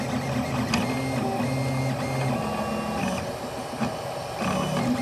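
Prusa i3 DIY kit 3D printer printing: its stepper motors sing in steady tones that jump up and down in pitch as the print head changes direction, with a short click about half a second in.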